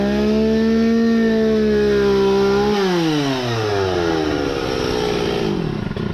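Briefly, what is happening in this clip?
Two-stroke chainsaw held at high revs.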